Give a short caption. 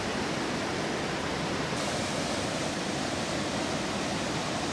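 Loud, steady rushing roar of whitewater rapids and a waterfall, its hiss brightening and dulling slightly a few times.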